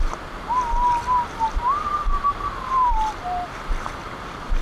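A person whistling a slow, wandering tune of a few held notes that slide up and down, starting under a second in and stopping a little over a second before the end. Wind buffets the microphone with low thumps throughout.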